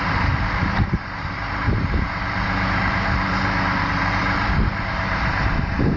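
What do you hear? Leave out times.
Volvo timber truck's engine running steadily to power its Loglift 96S crane, with the hiss and whine of the crane's hydraulics as the grapple lifts pulp logs onto the load.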